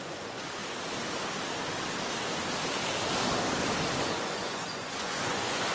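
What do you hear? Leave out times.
Ocean surf washing onto a sandy beach, a hiss of waves that swells and fades in long, slow surges.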